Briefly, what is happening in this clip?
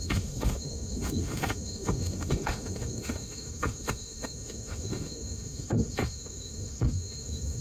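Pieces of split hardwood firewood knocking and clunking as they are tossed by hand into a wheelbarrow, in irregular sharp knocks with short pauses between.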